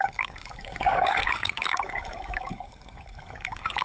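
Water gurgling and splashing around a camera held just under the surface, in irregular bursts: a longer spell of splashing about a second in and another short burst near the end.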